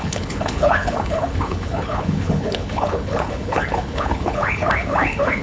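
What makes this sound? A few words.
guinea pig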